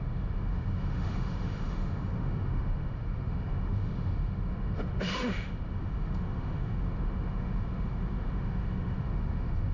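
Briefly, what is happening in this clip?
Steady low road rumble of a car driving, engine and tyres on the road.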